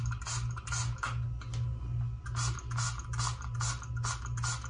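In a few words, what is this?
spray bottle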